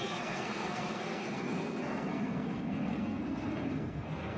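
Loud, steady jet noise from a Rafale fighter's twin Safran M88 turbofan engines as it flies low overhead.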